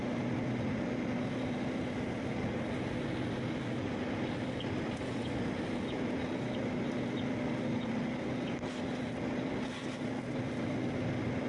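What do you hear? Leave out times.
CNC turning centre running a turning cut with flood coolant spraying over the turret and workpiece: a steady machine hum with a constant low tone, and now and then a brief high hiss.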